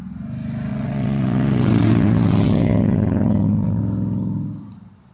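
A motor vehicle driving past close by: engine hum and tyre noise build over about two seconds, then fall away quickly about four and a half seconds in.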